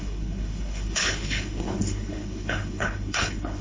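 A metal spoon tapping and scraping against a small glass bowl as honey is scraped out of it: a handful of light clicks, the loudest about a second in.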